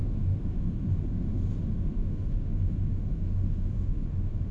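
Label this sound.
car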